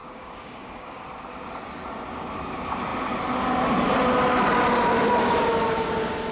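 A train passing by: its sound builds to a peak about four and a half seconds in and then fades, with a whine that drops slightly in pitch as it goes past.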